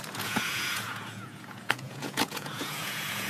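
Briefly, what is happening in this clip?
A large sheet of matte black vinyl wrap film rustling and crinkling as it is gathered and shaken by hand, with scattered sharp crackles.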